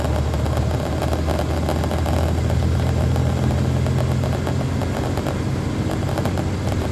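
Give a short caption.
Caterpillar C13 diesel engine of an MCI D4500CL coach, heard from on board, running hard under load.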